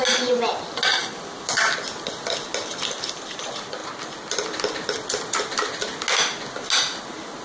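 Fork clinking and scraping against a glass mixing bowl while stirring confectioner's sugar into a sticky fondant mixture, in irregular clicks, with two louder clinks near the end.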